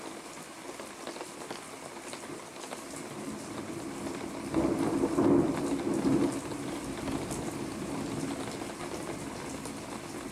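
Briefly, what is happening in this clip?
Thunderstorm: steady heavy rain falling throughout.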